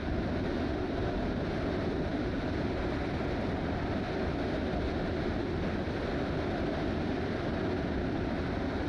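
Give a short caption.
Motorcycle riding at road speed, with wind rushing over the microphone and a steady engine and road drone.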